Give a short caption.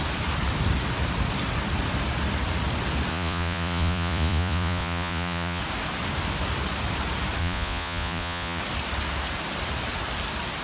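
Heavy rain pouring steadily onto roofs, ground and foliage as a dense, even hiss, with a few low rumbles swelling up and fading, about three of them.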